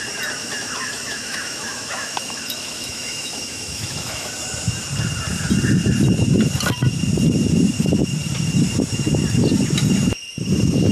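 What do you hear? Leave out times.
Rural outdoor ambience: a steady high-pitched insect drone, with a bird's rapid chirping trills in two long runs over the first two-thirds.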